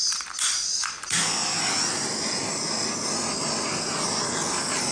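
Handheld butane torch clicked twice at its igniter, lighting on the second click, then its flame hissing steadily as it is played over wet acrylic paint to pop air bubbles.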